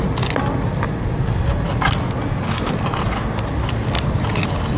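Steady low rumble of outdoor background noise, with two sharp clicks, one about half a second in and a fainter one about two seconds in.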